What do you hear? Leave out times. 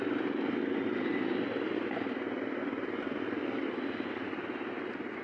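Busy road traffic passing close by, with motorcycles and cars driving past in a steady rumble.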